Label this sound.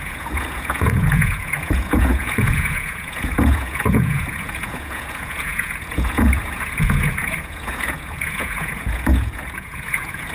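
canoe paddling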